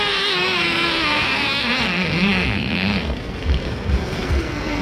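Zipline trolley pulleys whirring along the cable, a whine that falls steadily in pitch as the ride slows, over a rushing hiss that fades about three seconds in.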